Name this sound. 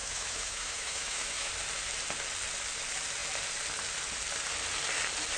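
frying steak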